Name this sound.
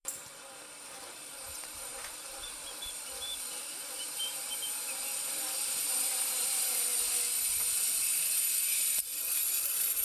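zip line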